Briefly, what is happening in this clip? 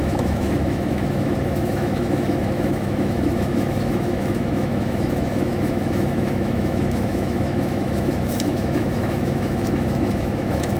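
A steady low hum, with faint scattered clicks and rustles from multimammate mice nibbling noodles and shifting about in dry wood-chip bedding.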